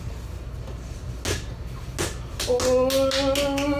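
Small ball bouncing on a hard floor: two single bounces, then quick dribbling at about four to five bounces a second through the second half, with a steady held hum over it.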